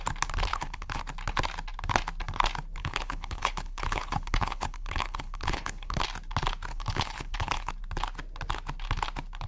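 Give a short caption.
Long fingernails tapping rapidly on a hard plastic waterproof bath phone holder case, a dense, even run of quick clicks.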